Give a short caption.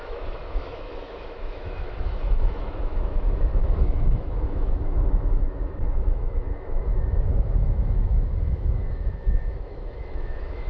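Airbus A320 jet engines running at taxi power with a steady whine as the airliner taxis and turns on the runway. Heavy, gusting wind rumbles on the microphone over it.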